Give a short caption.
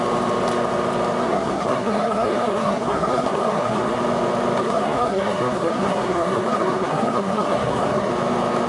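A steady hum with several held tones, unchanging in pitch and level throughout.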